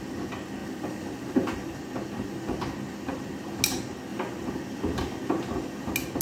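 Front-loading washing machine tumbling dark laundry in a high water level during a rinse: water sloshing in the drum with light knocks throughout. Three sharp clinks stand out, one about halfway and two close together near the end.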